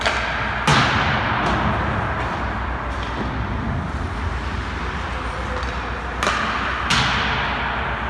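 Hockey pucks being shot in goalie drills: two pairs of sharp cracks, a second apart at the start and again about six seconds in, the second of each pair the loudest, each ringing on in the rink's long echo.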